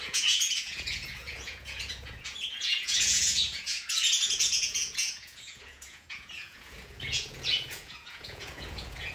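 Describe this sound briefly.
A flock of budgerigars chattering and warbling continually in an aviary, with bursts of wing flapping as birds flutter between perches.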